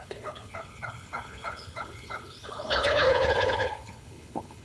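Wild turkeys calling: a run of about nine short, evenly spaced notes, then a loud gobble from a tom a little under three seconds in. A single click near the end.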